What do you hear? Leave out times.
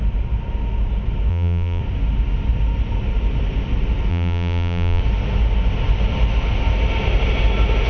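Approaching Norfolk Southern freight train's diesel locomotives: a steady low rumble that grows louder.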